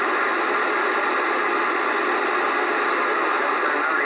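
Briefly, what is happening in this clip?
Bearcat CB radio receiving on AM channel 28.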